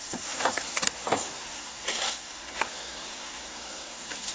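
Cut raw potatoes being dropped by hand into a metal wire fry basket: a few scattered light knocks and clicks in the first three seconds, over a faint steady hiss.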